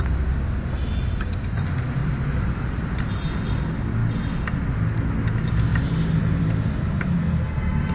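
Steady low rumble of a motor vehicle running, with scattered light metallic clicks as hands work on a brake master cylinder.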